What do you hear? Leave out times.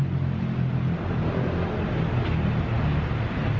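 City street traffic with a nearby motor vehicle engine running steadily and loudly.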